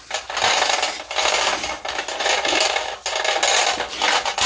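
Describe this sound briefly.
Hands working the plastic fittings of a non-electric bidet's hot water hose connection: clicking, rattling and scraping of plastic parts.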